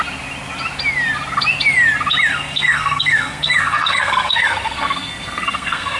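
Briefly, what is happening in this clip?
Wild turkey gobbling a couple of times amid a dawn chorus of songbirds, which sing runs of quick, falling whistled notes.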